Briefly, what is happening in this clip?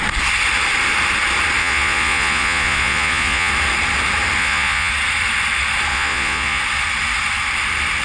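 Steady rush of air buffeting the microphone during a speedflying flight.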